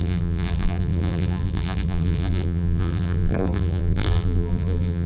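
Paper trading cards being flicked through one by one by a gloved hand: soft sliding and flicking of card stock, with two louder snaps a little past halfway, over a steady low hum.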